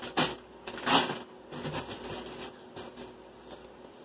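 Rustling and crinkling of bags and food packaging being handled, in a few short swishes, the loudest about a second in, dying away after about three seconds.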